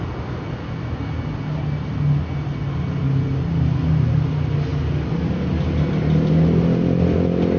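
Street traffic, with a motor vehicle's engine hum drawing closer and growing steadily louder over the last few seconds.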